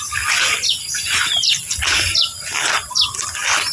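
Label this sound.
birds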